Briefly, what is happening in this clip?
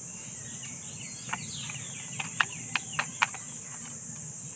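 A steady high-pitched insect drone, with scattered sharp clicks and knocks of hard plastic toy parts being handled as battery covers are opened and AA batteries fitted into a toy remote-control airliner.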